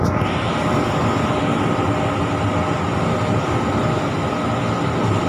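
JR 205 series electric commuter train running, heard from inside the carriage: a steady rumble of wheels on rail with a faint steady hum.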